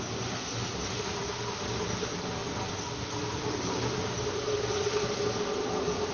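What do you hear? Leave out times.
Water jets of a fountain show spraying and falling back into the basin, a steady rush of water.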